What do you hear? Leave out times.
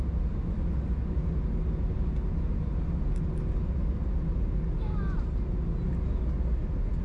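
Cabin noise of an Airbus A319 taxiing: a steady low rumble from the engines and airframe at low taxi thrust, with a faint steady hum.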